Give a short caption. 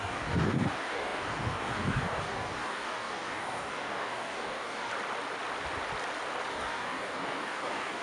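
Shallow river running over rocks: a steady rushing of water.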